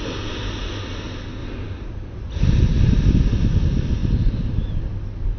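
A person breathing slowly and deeply, belly breathing. There is one long hissing breath, a short pause, then a second, louder and fuller breath starting about two and a half seconds in.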